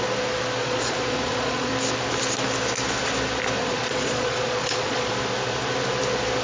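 A sheet of paper being folded and creased by hand: scattered short crinkles and crackles, bunched in the middle, over a steady background hum.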